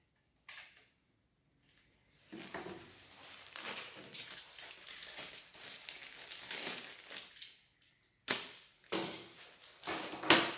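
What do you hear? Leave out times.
Handling noises as the side cover, bar and chain come off a Husqvarna 445 II chainsaw on a wooden bench: a string of separate clunks and knocks of plastic and metal parts.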